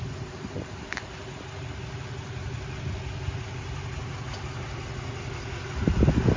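Ram 2500 pickup's 5.7-litre Hemi V8 idling steadily. A gust of wind hits the microphone about five and a half seconds in.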